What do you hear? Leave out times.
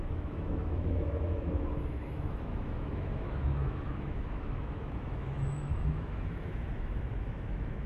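Steady road traffic on a busy city road: a constant low rumble of passing vehicles.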